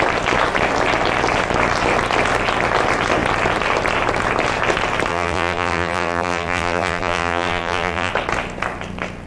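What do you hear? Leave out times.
Theatre audience applauding.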